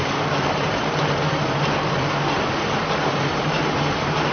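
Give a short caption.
A large gear- and belt-driven industrial machine running, with a steady mechanical clatter.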